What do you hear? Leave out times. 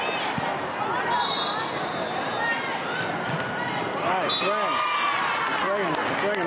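Indoor volleyball play in a large hall: sneakers squeaking on the sport-court floor in short rising-and-falling chirps, scattered sharp hits of the ball, and a steady din of players and spectators calling and chattering.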